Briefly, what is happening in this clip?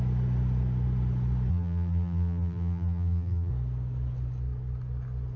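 MAN TGX 18.510 truck's inline-six diesel engine running at low revs while the truck is manoeuvred slowly in reverse toward a loading ramp.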